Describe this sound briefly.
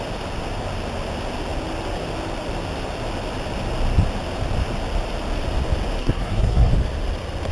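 Steady rushing of flowing water, like a nearby stream, with irregular low rumbles of handling or wind on the microphone.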